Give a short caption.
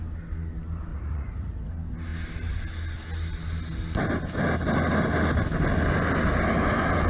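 Coleman gas cartridge camping stove: gas hissing.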